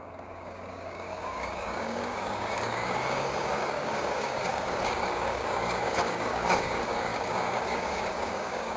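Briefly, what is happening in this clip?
Petrol brush cutter with a metal blade running at high speed, cutting weeds and grass.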